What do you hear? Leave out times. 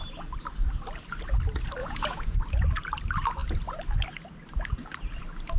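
Small lake waves lapping and splashing against shoreline rocks in irregular surges.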